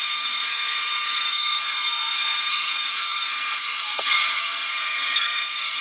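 Belt sander running with a steady whir while a small steel plate is held against its abrasive belt, polishing the metal flat. A short knock sounds about three and a half seconds in.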